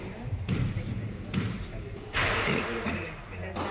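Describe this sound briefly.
A squash rally: the ball struck by rackets and smacking the front and side walls again and again, each hit ringing in the enclosed court. Short, high squeaks of court shoes on the wooden floor come now and then.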